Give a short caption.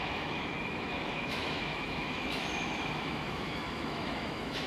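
Moscow Metro train running along the station.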